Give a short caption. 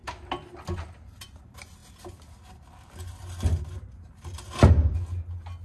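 Hands working a trailer axle into place under the frame: a series of irregular metal knocks and clunks.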